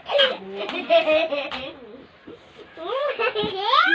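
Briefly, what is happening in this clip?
Young children laughing hard in high-pitched voices.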